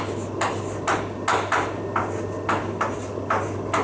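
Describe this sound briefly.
Chalk writing on a blackboard.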